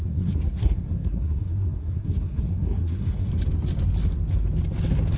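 Car driving on an unpaved dirt forest track, heard from inside the cabin: a steady low rumble of engine and tyres with scattered rattles and knocks.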